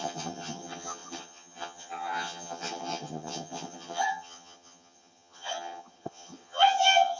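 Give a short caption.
Dachshund and another dog chasing each other.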